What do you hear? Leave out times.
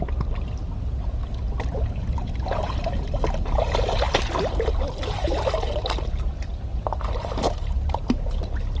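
Shallow stream trickling over stones, with several bursts of splashing and pouring as skate shoes are pushed under, filled and lifted in the water.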